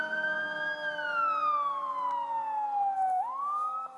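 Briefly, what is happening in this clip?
Fire engine siren wailing.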